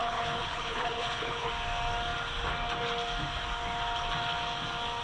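Small electric motor of a radio-controlled water-jet boat, running with a steady whine at an even pitch over the rush of a shallow, fast-flowing brook.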